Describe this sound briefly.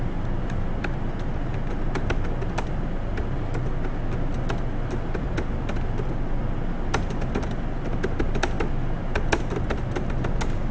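Computer keyboard being typed on.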